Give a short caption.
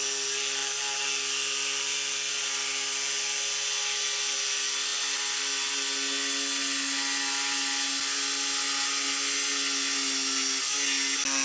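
Electric jigsaw cutting a curve through pine boards: the motor runs with a steady whine over the buzz of the reciprocating blade.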